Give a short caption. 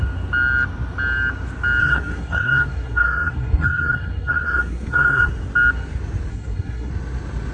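A John Deere wheel loader's engine running steadily.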